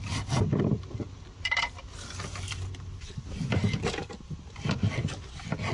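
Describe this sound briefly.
A kitchen knife chopping vegetables on a wooden cutting board in irregular taps.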